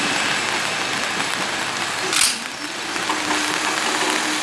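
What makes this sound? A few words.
train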